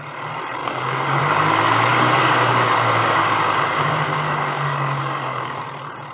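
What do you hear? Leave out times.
Light aircraft's piston engine idling steadily during taxi.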